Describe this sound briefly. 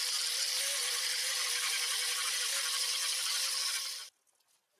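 Handheld electric grinder with a sanding disc running steadily against carved oak wood: a loud, even rushing noise with a steady whine.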